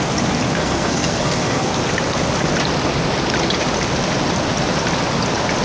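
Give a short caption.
Water fountain running: water streaming down the face of a large mirror into a trough below, a steady trickling wash dotted with small drip and splash ticks.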